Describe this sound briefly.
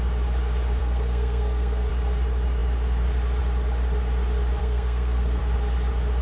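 Kohler 24RCL propane-fuelled, water-cooled 1800 RPM standby generator running at a steady speed, a constant low engine hum.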